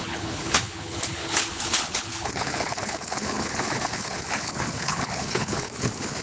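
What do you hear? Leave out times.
Rush and patter of water spray along a pole-and-line tuna boat.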